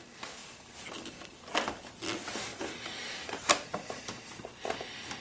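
A Phillips screwdriver turning a screw out of a motorcycle's plastic radiator guard. Irregular small clicks and scrapes of the tool and handling, the sharpest about one and a half and three and a half seconds in.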